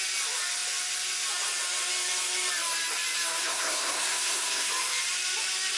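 Handheld angle grinder fitted with a sanding disc, running steadily as it sands a wooden tabletop: a motor whine that wavers slightly in pitch over the hiss of the abrasive on the wood.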